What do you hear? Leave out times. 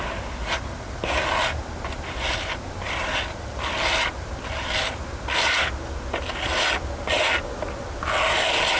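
Repeated rough scraping or rubbing strokes, like a hand tool worked against a gritty surface.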